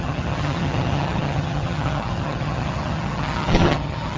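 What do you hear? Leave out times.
Pickup truck engine revving up and down as the truck climbs onto a tilt-bed trailer's bed. A few sharp knocks.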